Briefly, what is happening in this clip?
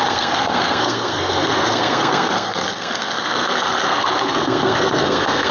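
Chicken pieces coated in maida and cornflour deep-frying in hot oil in an iron kadai: a steady sizzling hiss with scattered small pops.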